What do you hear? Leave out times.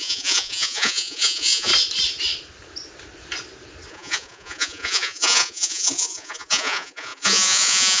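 Knocks and clatter of pine boards being handled on a Ryobi mitre saw.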